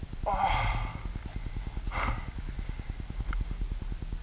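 A person's heavy breathing close to the microphone: two loud exhales, one about half a second in and one about two seconds in, over a low steady rumble.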